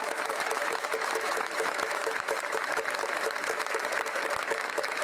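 Large stadium crowd applauding, dense clapping throughout. Beneath it runs a quick, even pulse of a mid-pitched tone, about five beats a second.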